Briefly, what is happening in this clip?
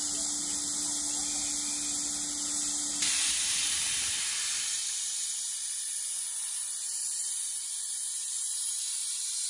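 Steam locomotive blowing off steam with a loud, steady hiss, its safety valves lifting.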